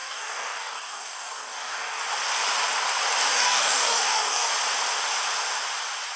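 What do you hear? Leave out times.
Small surf breaking and washing up a sandy beach.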